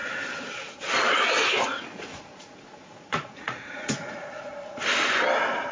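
A man's breathy exhalations: a heavy breath out about a second in and another near the end, with a few small clicks between.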